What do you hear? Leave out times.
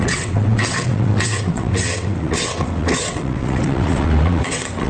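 Many metallic clicks and knocks of hand tools working the mounting bolts of an Incra fence rail on a table saw, tightening the rail after it has been dropped into position.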